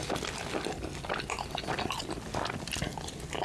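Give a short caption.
Close-miked chewing of a slider sandwich, with sharp mouth clicks and smacks at irregular intervals.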